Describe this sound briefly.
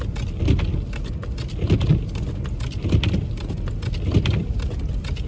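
Car cabin noise while driving on a snow-covered road: a steady low rumble of tyres and engine.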